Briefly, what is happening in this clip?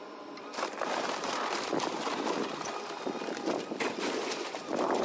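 Cat excavator demolishing a wood-frame house.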